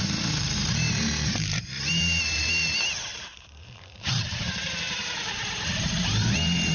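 Cordless drill with a long bit boring a pilot hole through wooden wall sheathing, the motor labouring under load with a whine. It stops briefly about halfway, then starts again.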